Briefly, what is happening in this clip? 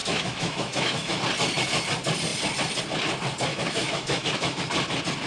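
Steam locomotive running, with a steady stream of exhaust chuffs and wheel clatter on the rails.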